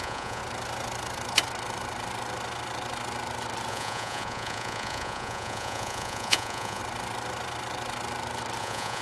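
Film projector running with a steady mechanical clatter and hum, with two sharp pops about five seconds apart; it cuts off suddenly near the end.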